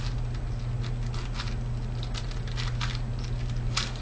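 Irregular plastic clicks, several a second, from the layers of a Type C 46mm mini 4x4 puzzle cube being turned by hand. The outer layers on this cube tend to lock up and drag the neighbouring layer round with them.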